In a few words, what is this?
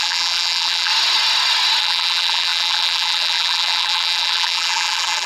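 hiss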